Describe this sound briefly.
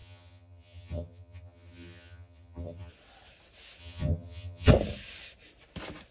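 Rubber stamp and card stock handled on a craft desk: soft rustling of paper with several light thumps as the background stamp is pressed down and lifted.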